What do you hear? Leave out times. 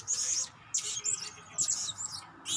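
Blue-crowned hanging parrot (serindit) calling: quick runs of high, thin chirps and twitters.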